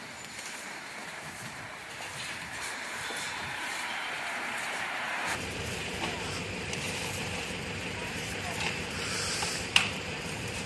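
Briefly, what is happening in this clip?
Street ambience.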